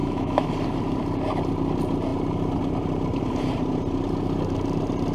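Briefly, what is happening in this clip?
Outboard motor running steadily at trolling speed, an even drone that holds the same pitch throughout.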